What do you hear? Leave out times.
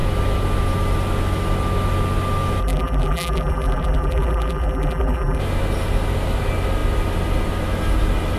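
Interior sound of a Scania Omnicity single-deck bus's rear-mounted diesel engine pulling hard on the road, heard from the rear seats: a steady low rumble with a faint whine that shifts in pitch.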